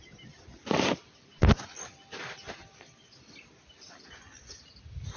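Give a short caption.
Hands pressing and scraping dry, clumpy soil around a transplanted lettuce seedling: short rustles and crumbling of dirt clods.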